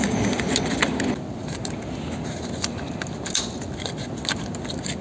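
Plastic parts of a car fuel pump module being handled and fitted together by hand: faint rubbing and a few light clicks, with one sharp click about three and a half seconds in.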